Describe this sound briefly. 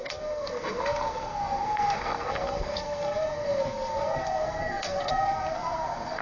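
A pack of wolves howling in chorus.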